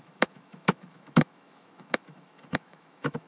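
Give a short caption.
Typing on a computer keyboard: separate keystroke clicks in several short runs with pauses between.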